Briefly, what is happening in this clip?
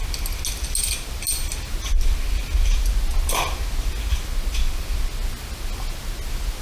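Scattered faint clinks and knocks of metal turbocharger parts being handled: the puller and the just-removed compressor housing of a KO3 turbo.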